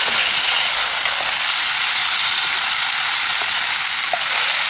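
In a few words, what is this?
frying food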